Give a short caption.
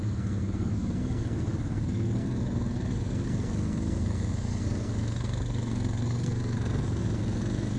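Quad bike (ATV) engine running at low speed, its pitch rising and falling a little with the throttle, heard from on board the moving machine.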